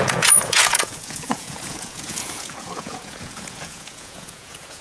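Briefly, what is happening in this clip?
A single close rifle shot, very loud.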